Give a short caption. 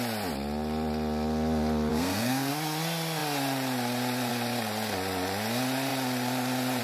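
Stihl MS361 chainsaw with a 28-inch bar running at full throttle while it cuts deep into a large crotch log. Its engine pitch sags and recovers again and again as the chain is loaded down in the cut.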